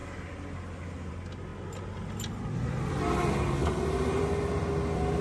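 Nissan Patrol 4x4's engine running low, then revving up about two and a half seconds in and holding higher revs as it pulls under load into a muddy ditch.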